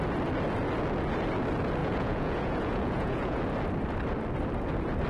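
Steady loud rush of wind on the microphone from riding a moped alongside a moving freight train, with the train's wagons rolling on the rails mixed into the noise.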